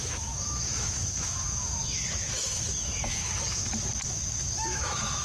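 Steady high-pitched drone of insects, with a soft rustle about two and a half seconds in and a few faint clicks.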